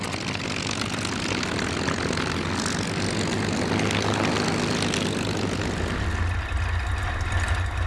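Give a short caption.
Rolls-Royce Merlin V-12 engine of the P-51 Mustang air racer Voodoo running, heard from an onboard cockpit camera.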